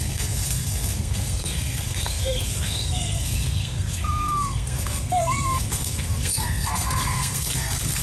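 Scattered short chirping animal calls, each a quick up-and-down glide, over a steady low rumble and a few light clicks.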